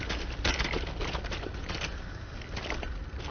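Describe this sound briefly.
Brompton folding bicycle rattling and knocking as it rolls over a rough dirt footpath, with many irregular clicks over a steady low rumble.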